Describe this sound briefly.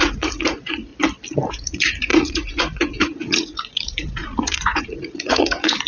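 Close-miked eating sounds: a person chewing rice and saucy chicken with wet mouth and lip smacks, while her fingers squish in the sauced rice.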